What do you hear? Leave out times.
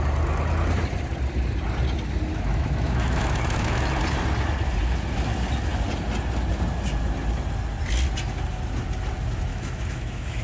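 Heavy diesel truck engines.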